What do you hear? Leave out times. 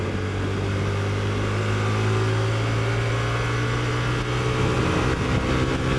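Hyosung 125cc V-twin motorcycle engine under way, heard from a helmet-mounted camera.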